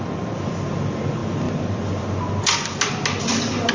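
A carrom striker flicked across the board: a sharp click as it strikes about two and a half seconds in, then a few quicker clicks as the striker and coins knock together and off the wooden frame. A steady low hum runs underneath.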